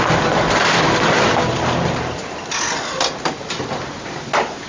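A door being opened and handled: a few separate clunks and rattles, the sharpest about four and a half seconds in.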